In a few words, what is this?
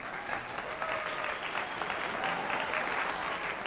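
applause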